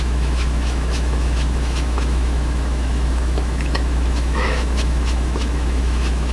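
Makeup sponge dabbing and blending liquid foundation over the face: faint soft taps, about three a second, over a steady low hum.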